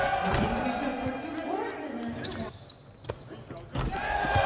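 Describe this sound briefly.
Basketball bouncing on a hardwood court in a gym, a string of short sharp knocks, with voices in the hall behind them.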